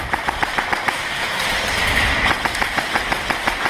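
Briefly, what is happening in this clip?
Airsoft guns firing in quick succession.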